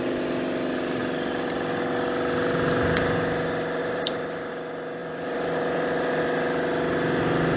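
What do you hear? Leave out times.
Steady machine hum of an engine or motor running.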